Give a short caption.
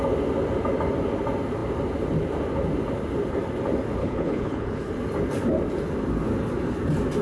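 Steady running noise inside a Czech Railways class 814.2 RegioNova diesel railcar under way: a low drone from the engine and the wheels on the rails, with occasional short clicks.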